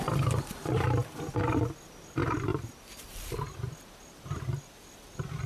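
Lion roaring in a run of short grunting bursts, about ten in all, loudest at first and growing quieter and further apart.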